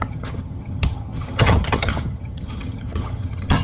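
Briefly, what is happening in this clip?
About half a dozen light kitchen knocks and clicks, as dishes, utensils and a cupboard are handled to make a sandwich.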